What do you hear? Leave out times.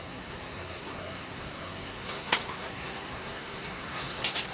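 Pages of a Bible being leafed through, the paper rustling and crackling.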